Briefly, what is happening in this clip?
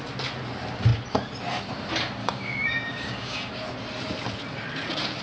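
Knife working a banana heart on a cutting board: a few sharp knocks of the blade.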